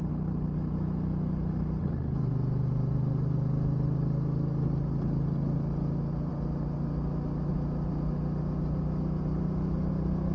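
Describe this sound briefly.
Yamaha Ténéré 700's 689 cc parallel-twin engine pulling the bike along at road speed on its stock exhaust.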